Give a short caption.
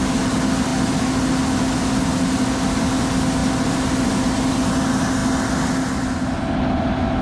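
A heavy vehicle engine running steadily.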